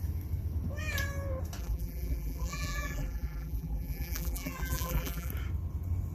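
Long-haired tabby-and-white cat meowing three times, short calls a second or two apart, with a couple of sharp clicks near the last one.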